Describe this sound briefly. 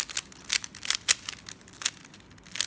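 Plastic 3x3 puzzle cube turned rapidly by hand: bursts of fast clicking layer turns broken by short pauses.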